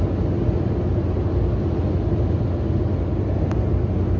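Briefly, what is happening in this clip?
Steady low rumble of a road vehicle travelling at speed, heard from inside it: continuous engine and tyre-on-road noise.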